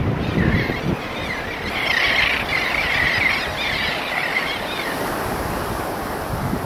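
A flock of terns and gulls calling together in a dense, wavering high chatter over a steady rush of wind and surf. The calling dies away a little past halfway, leaving the wind and surf.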